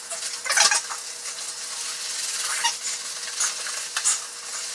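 Hands scrubbing shampoo lather through a soaked Shetland Sheepdog's coat: wet squishing and rubbing, with a few louder swishes about a second apart.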